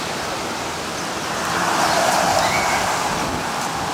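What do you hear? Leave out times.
Steady rush of surf breaking on a beach, with a murmur of beachgoers' voices.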